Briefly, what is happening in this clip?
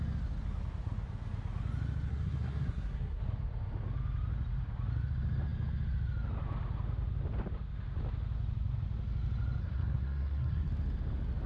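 Indian touring motorcycle's V-twin engine running at low speed in city traffic, a steady low rumble.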